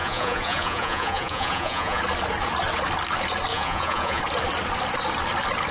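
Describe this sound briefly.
Stream water splashing and trickling over rocks in a small cascade, a steady, unbroken rushing.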